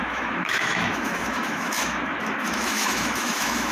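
Shiny foil gift wrap crinkling and tearing as a small gift box is unwrapped by hand, with two louder crackles about a quarter second and half a second in.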